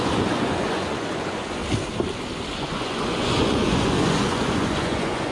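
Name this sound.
surf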